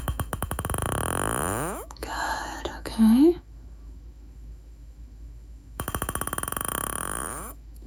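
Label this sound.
test sounds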